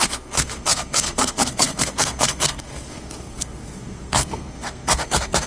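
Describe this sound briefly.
Felting needle stabbing repeatedly through wool into burlap.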